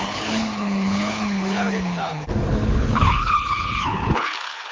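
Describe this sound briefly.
Ford Focus's four-cylinder engine revving hard, its pitch rising and falling again and again as the car skids and spins its tyres with tyre squeal. The sound breaks off abruptly several times between takes.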